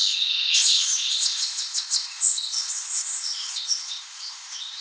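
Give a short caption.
Small finches singing and chirping.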